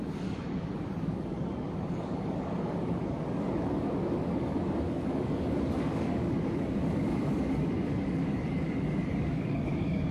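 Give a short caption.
CAF-built metro train pulling into an underground station.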